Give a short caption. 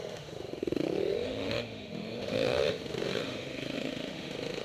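Dirt bike engine running at low revs.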